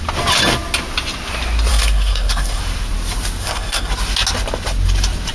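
Scattered light clicks and rustles of a dust mask and ear defenders being handled and put on, over a low rumble.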